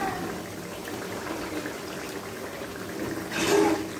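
Mustard-greens saag cooking in hot oil in a karahi, sizzling and bubbling steadily. A brief, louder sound comes near the end.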